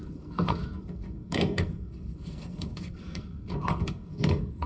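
Hand work with tools and parts: a series of irregular knocks and clicks, the two loudest about three and a half and four seconds in, over a low steady hum.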